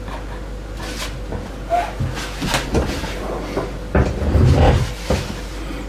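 Handling noises at a wooden jeweler's bench: a string of light clicks, scrapes and a few dull knocks as a length of thin fine silver wire is picked up and handled.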